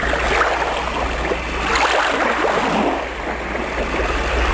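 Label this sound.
ocean waves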